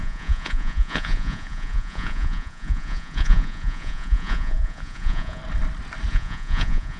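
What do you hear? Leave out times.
Wind buffeting the microphone of a handheld camera in a gusting low rumble, with short clicks and knocks from walking and handling.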